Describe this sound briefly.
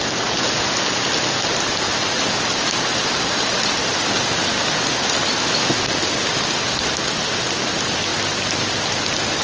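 Steady rain falling, an even hiss with scattered sharper ticks of drops striking.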